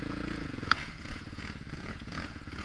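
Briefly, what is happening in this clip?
Two-stroke dirt bike engine revving up and falling back again and again as the throttle is worked, with scattered sharp clacks and knocks from the bike over rough ground.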